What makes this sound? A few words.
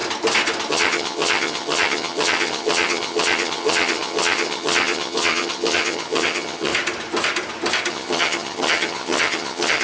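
cold heading machine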